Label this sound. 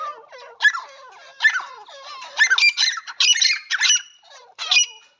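francolin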